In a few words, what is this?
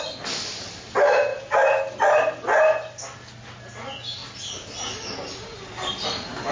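puppy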